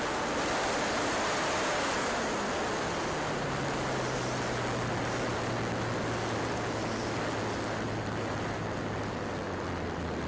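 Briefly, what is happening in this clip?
Onboard sound of an E-flite Timber RC plane's electric motor and propeller under heavy wind rush, the motor's hum sinking lower as it is throttled back on the descent.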